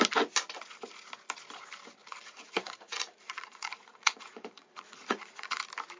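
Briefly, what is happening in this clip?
Plastic housing of a cordless-mower battery pack being screwed shut with a hand screwdriver and turned over by hand: scattered clicks and knocks of the plastic case and the screwdriver, with several stretches of scraping.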